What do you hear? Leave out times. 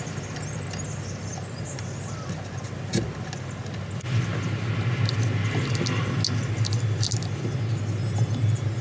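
Small metal parts clicking and tapping as a model live-steam locomotive's coupling rods, crosshead and screws are fitted by hand. Scattered sharp ticks come over a low background.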